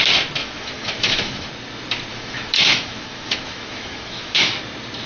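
Irregular sharp clicks and taps: a quick cluster at the start, then single louder ones about two and a half and four and a half seconds in.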